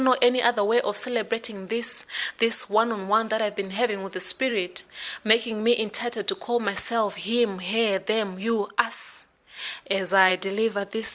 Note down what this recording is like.
Zaza Muchemwa, “Delivery…”, more of Zaza's poems at: